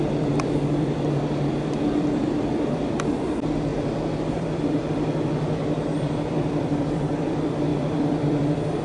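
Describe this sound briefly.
Steady low mechanical hum, with two level low tones over a dull rumbling noise and a few faint clicks.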